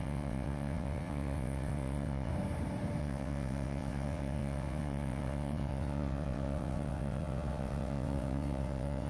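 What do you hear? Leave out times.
Volvo wheel loader with a front-mounted snowblower attachment running steadily while blowing snow into a dump truck: a constant heavy diesel rumble with a steady whine over it.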